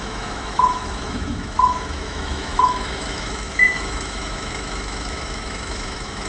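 Film countdown leader beeps: four short, equal beeps a second apart, then a single higher beep about three and a half seconds in, over a steady hiss and low rumble of old film sound.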